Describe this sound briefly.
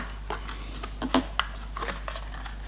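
Plastic shell of a DJI Mavic Pro drone being pressed and clipped back into place by hand: a scattered series of sharp plastic clicks and snaps, about seven, with light handling rustle between them.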